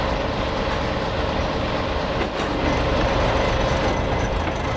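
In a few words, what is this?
machinery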